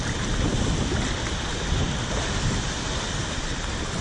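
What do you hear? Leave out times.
Small surf waves breaking and washing over a shallow rocky shore, with wind rumbling on the microphone.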